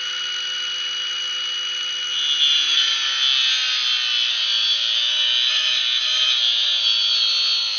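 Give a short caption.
Ryobi cordless angle grinder with a cutoff wheel spinning up with a steady whine.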